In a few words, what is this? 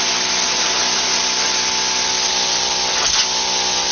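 blowing air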